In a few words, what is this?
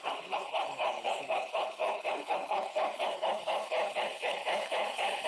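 model steam locomotive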